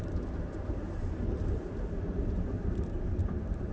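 Steady low rumble of a car in motion, its engine and tyres on the road, heard from inside the cabin.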